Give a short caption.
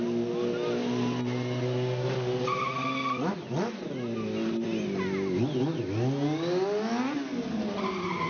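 Stunt sportbike engine revving hard over and over, its pitch swinging up and down with each throttle blip, with a few short bursts of tyre squeal from the rear tyre.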